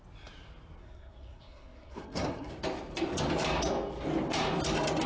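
Metal clattering and rattling from a gas barbecue grill as its lid and metal cooking grates are handled, starting about two seconds in with many sharp knocks.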